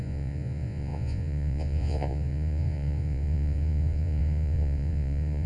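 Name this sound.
camera lens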